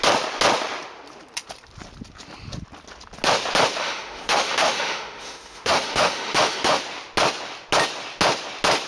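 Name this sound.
pistol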